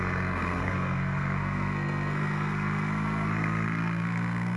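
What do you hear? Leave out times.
Suzuki SV650's V-twin engine worked hard around a racetrack, its pitch rising and falling again and again as the rider accelerates, shifts and rolls off for corners, over a steady rush of wind.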